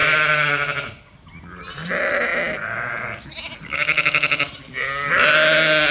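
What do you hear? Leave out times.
Zwartbles sheep, ewes and lambs, bleating one call after another with short gaps between. Each call is a wavering, quavering bleat.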